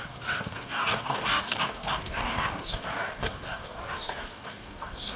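Jack Russell terrier making short, quick vocal noises, two or three a second, as it noses a basketball along concrete, with a few dull knocks from the ball.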